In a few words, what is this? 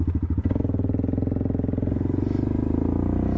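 ATV engine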